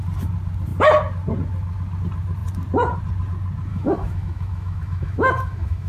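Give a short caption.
A dog barking off and on.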